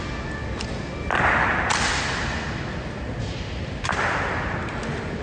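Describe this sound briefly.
Sharp clacks and thuds, about ten at uneven intervals, each echoing in a large stone hall. These are honor guard boot heels striking the floor and rifles handled in drill during the changing of the guard.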